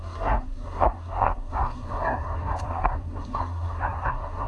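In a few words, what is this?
water splashing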